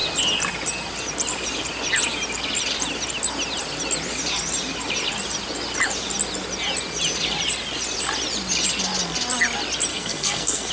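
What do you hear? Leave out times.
A dense, continuous chorus of birds chirping and calling, many overlapping high calls with occasional sharper notes standing out.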